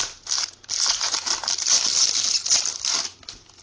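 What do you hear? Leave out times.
Trading cards being handled and flicked through, with soft clicks.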